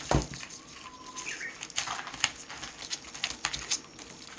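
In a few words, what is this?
newspaper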